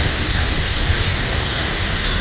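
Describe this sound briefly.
Steady rushing roar of a tall waterfall.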